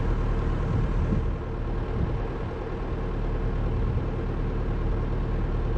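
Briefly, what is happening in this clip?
Massey Ferguson 165 tractor engine running steadily at low speed, driving the hydraulic log splitter.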